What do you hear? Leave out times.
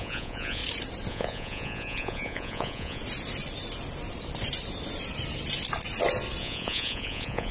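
Small knife slicing a raw carrot held in the hand, giving irregular sharp clicks and ticks as pieces are cut off and drop into a stainless steel bowl.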